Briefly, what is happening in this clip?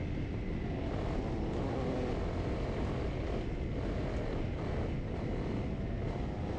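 Honda CRF300L's single-cylinder four-stroke engine running while riding off-road, its pitch rising and falling with the throttle over a steady low rumble.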